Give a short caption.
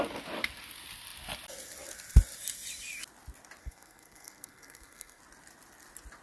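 Light handling sounds and faint crackling at a charcoal kebab grill.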